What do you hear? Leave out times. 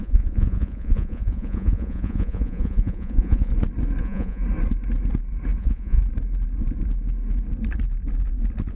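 Loud, steady low rumble, as of wind buffeting a camera microphone on the move, with scattered small clicks and rattles.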